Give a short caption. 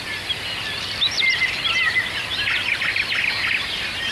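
Dawn chorus: many birds singing at once, a dense run of overlapping high chirps and quick trills with no single voice standing out.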